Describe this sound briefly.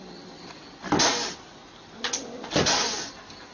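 A kitten hissing at a dog, about four sharp hisses, with low drawn-out yowls rising and falling between them.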